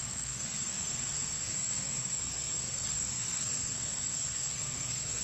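Steady, high-pitched insect chirring from the surrounding vegetation, unbroken throughout, over a low, even hum.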